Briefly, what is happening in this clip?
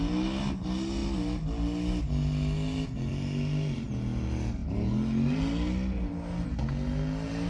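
Pickup truck doing a burnout and donuts.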